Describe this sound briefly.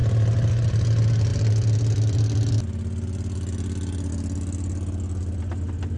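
Can-Am Maverick X3 side-by-side's engine running while the machine is driven slowly forward.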